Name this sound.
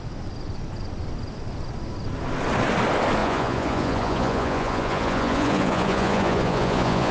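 lake waves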